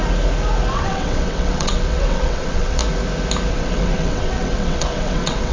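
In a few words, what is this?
computer mouse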